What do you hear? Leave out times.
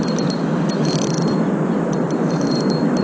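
Stinger Innova 1003 spinning reel being cranked in spurts while a hooked fish is reeled in.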